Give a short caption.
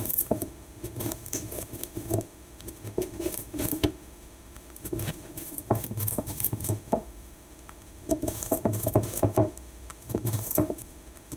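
Syrian hamster gnawing a piece of raw carrot right at the microphone.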